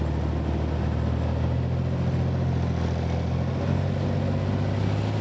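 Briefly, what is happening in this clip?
BVP-1 infantry fighting vehicle driving, its UTD-20 V6 diesel engine running steadily under load.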